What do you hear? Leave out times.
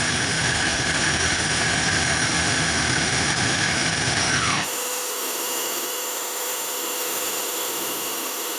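Milwaukee corded rotary hammer in hammer-and-drill mode, boring a 1-inch masonry bit through a concrete foundation wall: a steady, loud motor whine with hammering.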